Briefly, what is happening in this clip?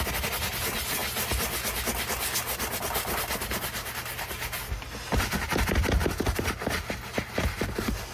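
Shoe brush scrubbing over a leather work boot in quick back-and-forth strokes, coming in bursts with short pauses between, as mink oil is worked into the leather.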